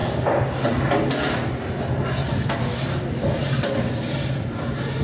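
Commercial kitchen noise: the steady drone of the exhaust hood fan, with irregular knocks, clatters and scrapes of a cook working at the line.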